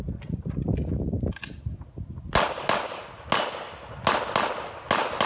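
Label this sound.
pistol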